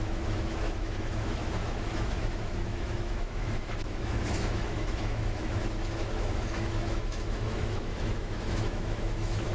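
Bizon Z056 combine harvester running under load while cutting oats, heard from inside the cab. Its Andoria SW 400 diesel engine and threshing machinery make a loud, steady drone with a constant hum.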